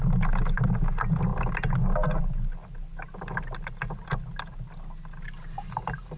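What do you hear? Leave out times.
Water slapping and knocking against a plastic fishing kayak's hull at sea, over a steady low rumble, with many short clicks and knocks from the boat and the fishing gear being handled.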